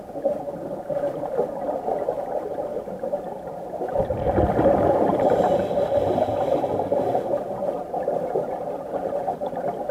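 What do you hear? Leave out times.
Underwater bubbling and gurgling of gas escaping from a diver's IDA-59M rebreather outfit, heard through an underwater camera.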